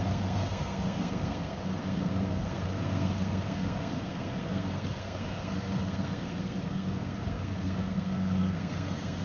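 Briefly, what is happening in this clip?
Kubota DC-70 Plus rice combine harvester running steadily while harvesting, a continuous low engine hum with a rushing noise over it as chopped straw is thrown out at the rear.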